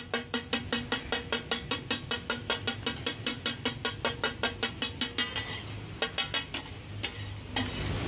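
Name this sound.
spatula on griddle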